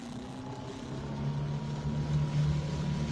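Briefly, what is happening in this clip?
A small fishing boat's motor running under way.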